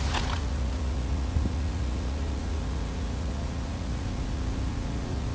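Steady background hiss with a low electrical hum underneath, the noise floor of the recording, with a faint tick about one and a half seconds in.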